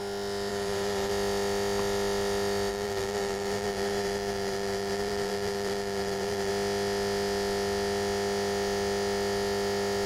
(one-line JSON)
{"title": "Poznan, Strozynskiego street - electric box", "date": "2015-08-29 23:24:00", "description": "an electric box buzzing angrily through the night.", "latitude": "52.47", "longitude": "16.91", "altitude": "99", "timezone": "Europe/Warsaw"}